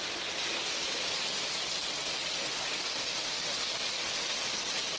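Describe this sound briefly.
Heavy rain pouring down steadily, pattering on corrugated roof sheets and wet ground in a continuous hiss.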